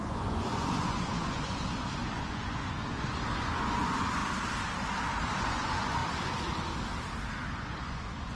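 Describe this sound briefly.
Road traffic.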